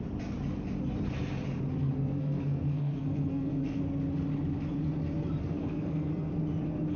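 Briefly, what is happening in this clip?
ZiU-682 trolleybus on the move, its electric traction motor giving a steady hum of several tones that drift slowly up and down in pitch as the speed changes. Under it is a constant rumble of road and body noise with a few light rattles.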